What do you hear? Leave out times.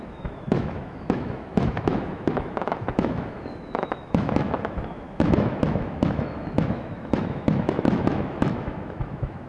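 Aerial fireworks display: a rapid, overlapping run of shell bursts and crackles.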